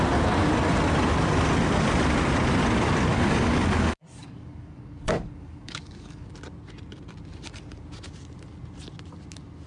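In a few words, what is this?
traffic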